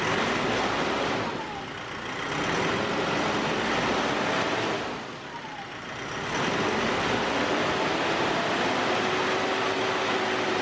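Nissan YD25DDTi 2.5-litre four-cylinder turbodiesel held at high revs, with the revs dropping back briefly about one and a half seconds in and again about five and a half seconds in before being raised again each time.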